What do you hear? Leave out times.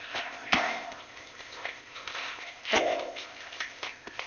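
A red plastic basin knocked and scraped about on a foam mat as it is handled and tipped, with a few sharp knocks.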